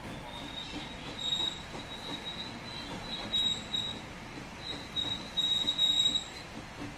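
JR West 221 series electric train running, its wheels squealing against the rails in a high squeal that comes and goes over the steady rumble of the run. The squeal is loudest shortly before the end and then stops.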